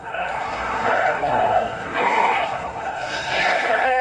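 Dorper-cross sheep bleating, several calls following and overlapping one another, the last one long and drawn out.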